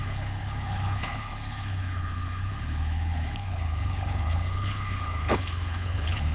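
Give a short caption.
Engine of a 6x6 all-terrain vehicle on low-pressure tyres running as it crawls over forest ground, its note rising and falling with the throttle over a steady whine.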